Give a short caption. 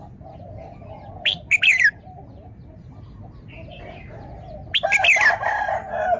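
Red-whiskered bulbul singing.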